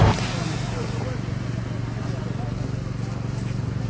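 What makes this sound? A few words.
vehicle engine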